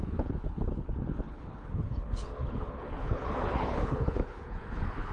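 Wind buffeting an outdoor microphone, mixed with the noise of road traffic on the bridge; the traffic noise swells a few seconds in as a vehicle goes by.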